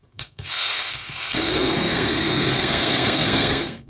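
Remote-canister camping gas stove being lit: a short click, then a loud, steady hiss of butane-propane gas flowing from the burner, and about a second and a half in the flame catches and the burner runs with a rougher low roar under the hiss.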